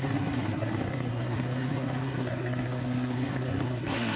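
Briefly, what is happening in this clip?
Motorcycle engines running steadily.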